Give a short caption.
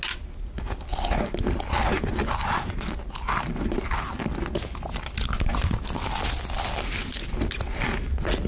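Close-up eating sounds: crunching and chewing of a cream-filled macaron.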